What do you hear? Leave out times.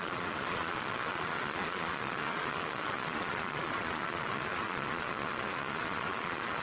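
Steady rushing background noise in a large sports hall.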